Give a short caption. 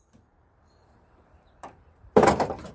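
Cordless impact driver hammering as it backs out 7/16-inch bolts holding the steel wire fan grate of an AC condenser unit. It goes in three rattling runs.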